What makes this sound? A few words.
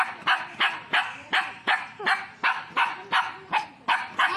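dog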